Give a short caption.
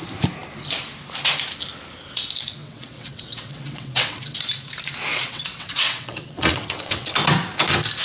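Keys jangling, with irregular clicks and knocks as a person handles an old pickup truck's door and cab, ending with the key going to the ignition.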